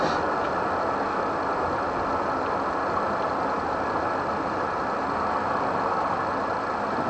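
Steady road and engine noise inside the cab of a camper driving at highway speed, a constant rumble and hum with no breaks.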